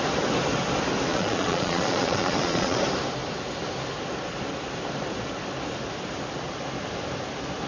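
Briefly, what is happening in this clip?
Small waterfall in a rocky mountain stream, water spilling over boulders into a pool with a steady rushing splash.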